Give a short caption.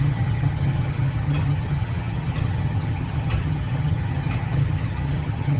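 Hotpoint Reversomatic 9327 vented tumble dryer running on its low heat setting: a steady low rumble of the motor and turning drum. Faint light ticks come through now and then.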